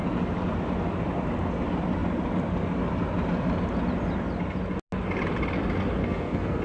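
Steady low rumble of heavy running machinery with a hum, broken by a brief total dropout a little past four and a half seconds in.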